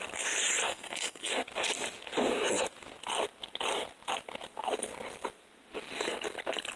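A person chewing a bite of crisp pizza close to the microphone: a run of irregular crunches with a short pause about three-quarters through.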